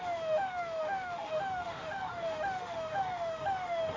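Police vehicle siren sounding in a fast repeating cycle, each tone falling in pitch about two and a half times a second, with a second siren's sweeps overlapping it.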